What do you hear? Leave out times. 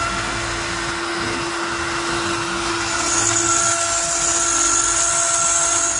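CNC router spindle running steadily at high speed while a single-flute up-cut spiral bit cuts a circle in 3/8-inch cast acrylic.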